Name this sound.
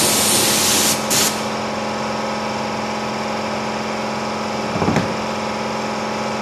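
spray gun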